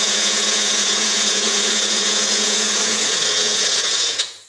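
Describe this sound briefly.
A Magic Bullet and a Nutribullet 600 bullet blender running together, loud and steady, blending frozen berries, banana and ice with liquid into a smoothie.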